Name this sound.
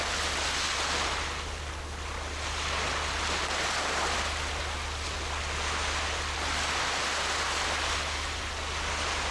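waves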